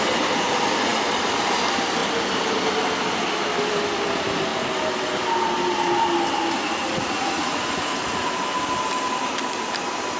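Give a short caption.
Korail Line 1 ten-car electric commuter train running past, with a steady rumble of wheels on rail and faint tones that fall slowly in pitch.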